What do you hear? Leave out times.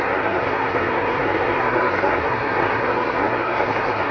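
Bauer BG 36H rotary piling rig running steadily while drilling, its engine and hydraulics giving a constant mechanical noise with a low hum.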